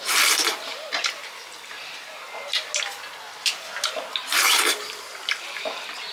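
Fingers scraping and rubbing food across metal plates while eating by hand. There are two longer scraping rustles, one about half a second in and one just before the five-second mark, with several sharp clicks of fingers against the plates in between.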